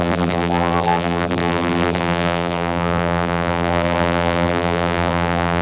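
Ocean surf breaking and washing up on a beach: a steady rushing hiss of waves.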